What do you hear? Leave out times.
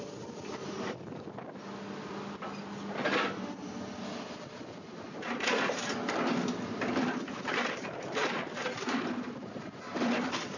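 Engine running steadily with a low, even hum.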